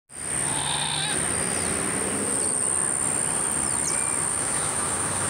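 Outdoor natural ambience: a steady high-pitched insect drone, with a few faint bird calls.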